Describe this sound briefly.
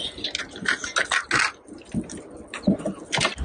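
Dried nettle stalks used as kindling crackling and snapping as they are handled and catch fire: a rapid, irregular scatter of sharp clicks.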